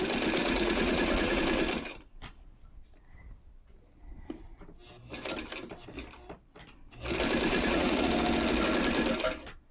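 White 173 sewing machine stitching quilt binding in two runs of about two and a half seconds each, one at the start and one about six and a half seconds in. Between the runs there are soft clicks and rustles as the fabric is handled.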